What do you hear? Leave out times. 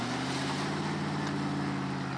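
Ford Bronco's engine revving hard under load as the truck climbs a muddy, rutted hill.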